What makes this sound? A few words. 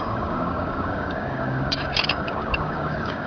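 wrench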